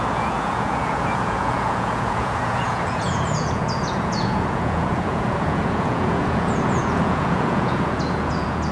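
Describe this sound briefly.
Outdoor pond ambience.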